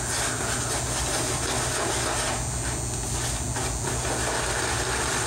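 Boar-bristle shaving brush faintly swishing and rubbing shaving-soap lather over a bearded face, in a series of soft irregular strokes: face lathering.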